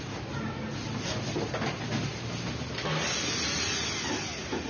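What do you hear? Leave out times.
Plastic wrapping rustling and crinkling as hands stuff it into a cardboard box.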